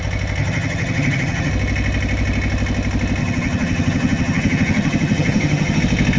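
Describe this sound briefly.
Iseki TS1610 mini tractor's diesel engine running steadily as its front loader carries and places a stone block.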